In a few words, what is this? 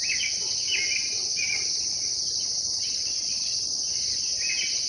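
songbird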